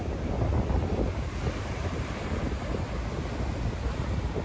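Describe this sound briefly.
Wind buffeting the microphone in uneven low rumbles over a steady rushing noise.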